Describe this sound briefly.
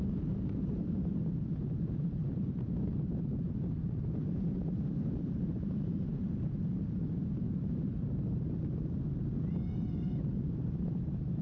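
Kawasaki Vulcan 1700 Vaquero's V-twin, fitted with an aftermarket exhaust and a fresh K&N air filter, running under way at road speed, mixed with wind rush.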